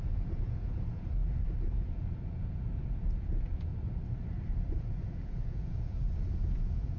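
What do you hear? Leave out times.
Steady low rumble of a vehicle driving on the road, heard from inside the cabin, with a few faint ticks.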